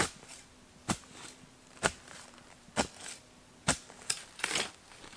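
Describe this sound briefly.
Hand digging into leaf-covered forest soil with a shovel.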